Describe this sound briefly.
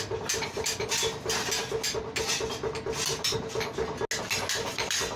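Irregular clanks and hammer strikes of steel in a blacksmith's forge.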